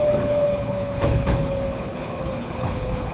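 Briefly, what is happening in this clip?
Hankyu electric commuter train running on the rails with a steady rumble. Its motor whine falls slowly in pitch, a sign that the train is slowing down, and the wheels give a few sharp clacks over the rail joints.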